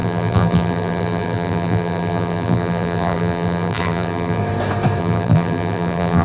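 Steady electrical hum from the running mains power setup, with a few light clicks of a DC barrel plug and cable being handled. The sharpest click comes about five seconds in as the plug is pushed into the PoE backup box's DC jack.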